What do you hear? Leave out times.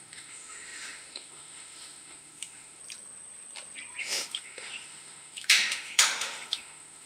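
Close-up mouth sounds of people eating biryani by hand.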